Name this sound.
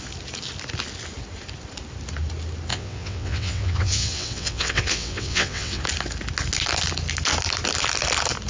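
plastic wrapper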